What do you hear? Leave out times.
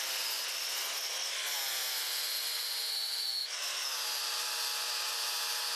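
Electric sander running steadily against a forged steel axe head, grinding at the hard forge scale.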